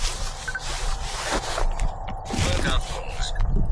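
Wind buffeting the microphone and trail noise from an electric mountain bike on the move, a steady low rumble under an uneven hiss with scattered clicks. A short voice-like call cuts in about two and a half seconds in.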